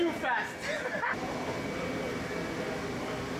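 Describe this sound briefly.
Onlookers' voices shouting and whooping over indistinct chatter.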